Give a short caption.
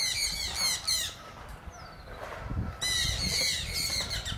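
Birds squawking.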